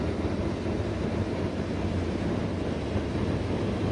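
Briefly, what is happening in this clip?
Hot air balloon's propane burner firing a long, loud, steady blast, heating the air inside the envelope during inflation.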